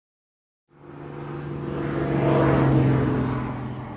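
Silence for about a second, then an airplane engine humming: a steady low drone that fades in, swells to its loudest about three seconds in and eases off a little.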